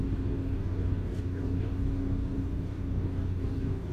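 Steady low engine rumble with a constant hum, heard from inside a car's cabin.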